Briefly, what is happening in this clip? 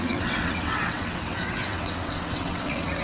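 Woodland ambience: a steady high drone of insects with scattered bird chirps and a few sharp clicks.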